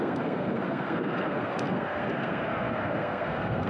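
Airbus A320's jet engines at takeoff thrust, a steady loud rushing noise as the airliner lifts off and climbs away.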